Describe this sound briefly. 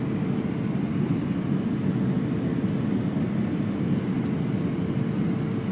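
Steady cabin noise inside an Airbus A320-200 on approach: an even low rumble of airflow and engines heard from a window seat.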